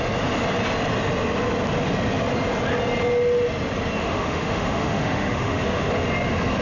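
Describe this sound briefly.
Double-stack intermodal freight train rolling past: a steady rumble of wheels on rail, with long, slowly wavering squealing tones from the wheels on the rails.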